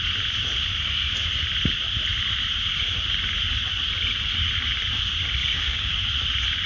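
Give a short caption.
Steady high-pitched chorus of insects, unbroken and even throughout, with a low rumble underneath.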